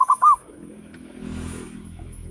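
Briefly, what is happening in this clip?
Zebra dove (perkutut) cooing: phrase after phrase of quick, stuttering rolled notes, with a few brief pauses between songs.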